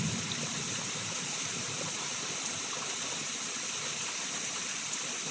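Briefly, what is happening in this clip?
Steady rain falling at night during a thunderstorm.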